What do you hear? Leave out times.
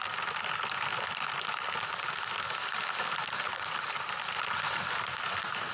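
Small waves breaking and washing up a shingle shore: a steady hiss of surf full of small crackles and splashes, with boots splashing as someone wades into the water.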